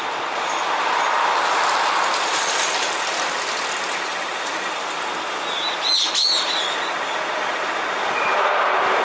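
A small bird chirps twice in quick succession about six seconds in, high and brief, over a steady outdoor background hiss that swells a little twice.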